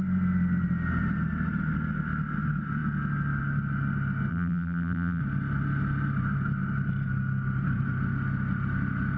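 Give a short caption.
KTM 125 Duke's single-cylinder four-stroke engine running steadily while riding, its pitch falling and rising a little a few times.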